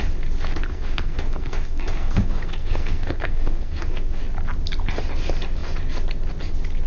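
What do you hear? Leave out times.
A boy biting into and chewing chunks of raw watermelon, a steady string of short, irregular bite and chew sounds close to the microphone.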